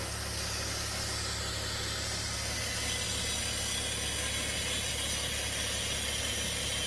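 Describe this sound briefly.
Corded angle grinder cutting through the metal strap ratchets under a trailer rail: a steady high-pitched whine with a grinding hiss as the disc bites into the metal.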